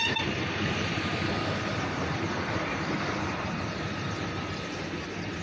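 Steady rumble and rush of a moving vehicle, with a short pitched toot in the first half-second.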